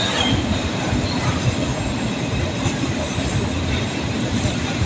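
Container wagons of a freight train rolling past: a steady, loud rumble of steel wheels running on the rails.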